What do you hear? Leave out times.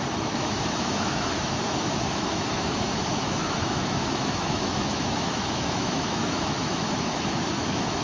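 Shallow stream running over rocks: a steady, even rushing of water.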